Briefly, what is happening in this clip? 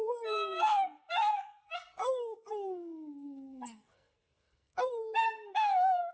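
Puppies howling: a run of short pitched howls and yips, each sliding downward in pitch.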